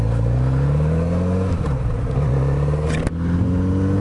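Kawasaki Z900RS inline-four engine pulling hard through the gears: its pitch climbs, drops with an upshift a little under halfway through, climbs again, and drops with a second quick upshift near the end before rising once more. Wind noise rushes under the engine sound.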